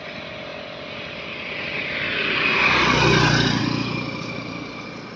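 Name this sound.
vehicle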